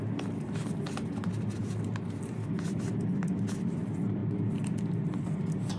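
Scattered light clicks and taps of metal lathe tailstock parts being handled and fitted by hand, over a steady low background hum.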